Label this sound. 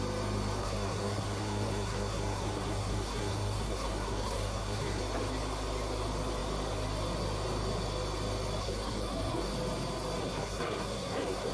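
CNC cutter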